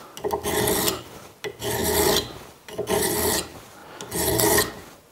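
Hand file pushed across the edge of a steel card scraper blank clamped in a vise, filing the bevel that will form its cutting edge: about five even strokes, roughly one a second, with short gaps between them.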